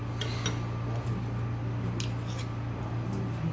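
Two metal spoons scraping through a soft diced-tuna mixture and now and then clicking lightly against a glass bowl, over a steady low hum.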